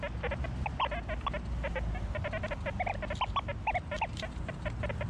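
XP Deus 2 metal detector giving a rapid chatter of short beeps at shifting pitches as the coil sweeps ground thick with iron, signalling a big iron target.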